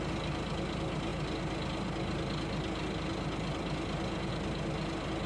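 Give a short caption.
Kashima Rinkai Railway 6000-series diesel railcar idling while standing at a station, a steady engine hum heard from inside the passenger cabin.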